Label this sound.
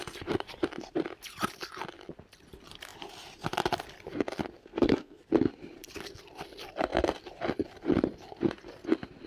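ice chewing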